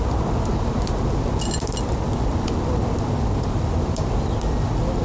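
Sharp, irregular clicks of a small finch's bill picking and cracking seeds in a terracotta seed dish, with a quick rattle of several clicks about one and a half seconds in, over a steady low background rumble.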